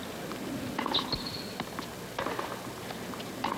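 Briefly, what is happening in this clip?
Tennis rally on a hard court.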